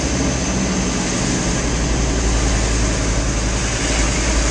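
Steady engine and road noise of a Volkswagen camper van driving slowly on a wet street, heard from inside the cab.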